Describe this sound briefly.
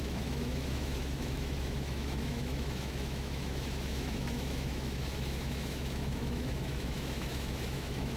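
Steady low rumble of a Jeep driving on a wet road, engine and road noise heard from inside the cabin.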